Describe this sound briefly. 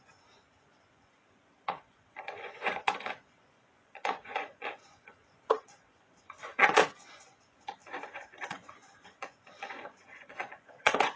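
Irregular clicks, knocks and scrapes of hand tools and metal parts working inside a wooden clock case as the clock movement is tightened into place.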